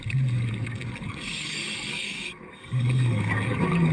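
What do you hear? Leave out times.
Scuba diver breathing through a regulator underwater.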